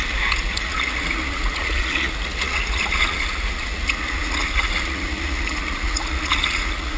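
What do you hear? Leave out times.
Kayak paddling on calm water, heard faintly and muffled through a GoPro's waterproof housing: scattered small paddle drips and splashes over a low steady rumble, with a faint hum that comes and goes.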